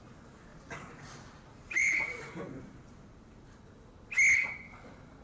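A referee's whistle blown in two short, sharp blasts, about two and a half seconds apart.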